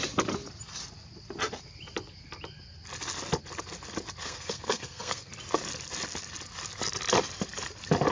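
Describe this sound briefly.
Key working the seat lock of a Honda Dream motorbike, the seat lifting and packets rustling in the under-seat compartment: a run of metallic clicks, clinks and plastic rustles. A steady high whine sits behind them.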